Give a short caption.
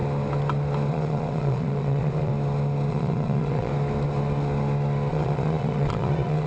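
Yamaha 9.9 hp two-stroke, two-cylinder kicker outboard running steadily at wide open throttle, pushing a loaded boat along with a constant drone.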